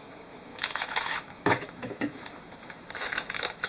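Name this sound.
card wrapper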